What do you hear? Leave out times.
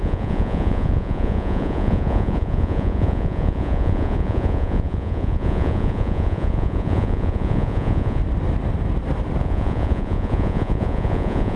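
Steady rumble of a car driving along, engine and tyre noise heavily overlaid by wind buffeting the microphone of a camera mounted on the outside of the car.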